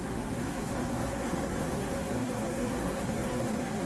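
Scroll compressor of an air-conditioning unit running steadily, a constant hum with two held tones. It is pumping down but barely pulling the suction pressure down: a damaged scroll compressor with very low capacity, leaking from the high side back to the low side.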